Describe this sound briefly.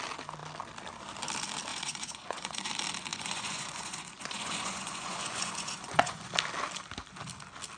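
A plastic bag of hard wax beads crinkling while the beads pour and rattle into the wax warmer's metal pot, in two long pours with scattered short clatters between them.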